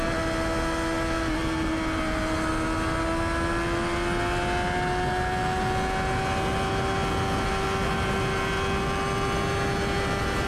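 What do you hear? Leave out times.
2005 Kawasaki ZX-6R inline-four motorcycle engine running at steady highway cruising speed under a constant wind rush.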